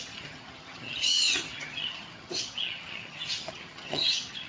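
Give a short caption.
Handling noise from parts of an air suspension pump being fitted back together by hand on a newspaper-covered bench: irregular small clicks, taps and rustles of metal and plastic.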